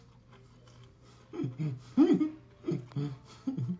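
A man making four short closed-mouth "mm" hums with his mouth full, pitch rising and falling, starting about one and a half seconds in.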